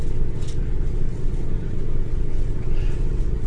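A steady low hum from a fan or appliance, with a faint swish of a wide-tooth comb drawn through coiled hair about half a second in.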